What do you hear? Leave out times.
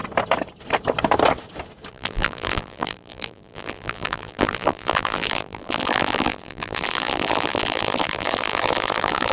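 Hand ratchet clicking in runs as nuts are run down on the U-bolts of a steel ATV plow mount, between metal clinks and scrapes from handling the tool and hardware.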